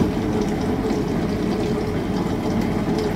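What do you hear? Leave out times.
Built-in dishwasher running its wash cycle: a steady sound of water spraying and sloshing inside the machine.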